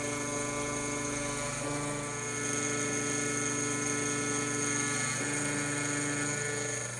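Taig CNC milling machine cutting a metal plate with a quarter-inch two-flute carbide end mill: a steady mechanical whine whose tone shifts a couple of times as the cut changes, then cuts off suddenly near the end.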